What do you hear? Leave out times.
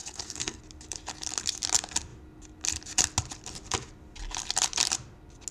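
Foil trading-card pack wrappers crinkling and rustling in repeated irregular bursts as the packs are handled and snipped open with scissors.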